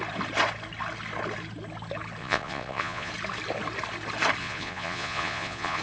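Shallow muddy water splashing and sloshing as people wade quickly through it and plunge a bamboo fish trap, with a few sharper splashes, the loudest about two seconds in.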